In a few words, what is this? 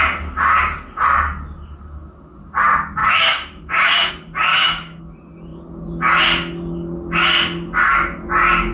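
laughingthrush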